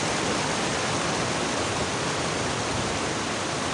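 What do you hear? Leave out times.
Muddy stream water rushing steadily over rocks and boulders.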